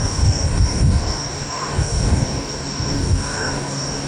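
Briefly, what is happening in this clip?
Steady, faint high-pitched drone of insects.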